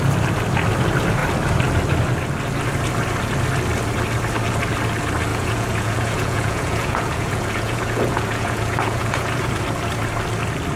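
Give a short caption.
Chicken simmering in its juices in a stainless steel wok: a steady bubbling.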